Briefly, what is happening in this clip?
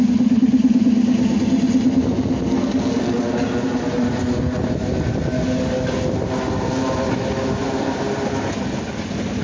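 ER9T electric multiple unit pulling away: a steady low hum.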